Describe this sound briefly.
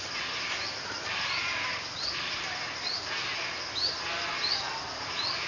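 Wildlife ambience of insects and birds.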